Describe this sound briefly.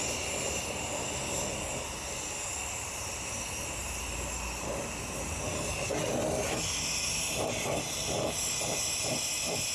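Oxyacetylene torch flame hissing steadily as it heats a seized blade adapter held under pressure in a two-jaw puller.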